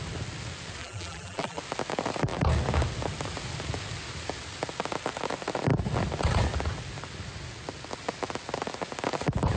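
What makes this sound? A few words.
fireworks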